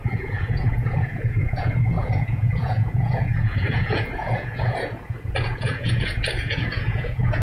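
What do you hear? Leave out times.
Oil-paint brush strokes on canvas: short, scratchy strokes coming and going irregularly, over a steady low hum.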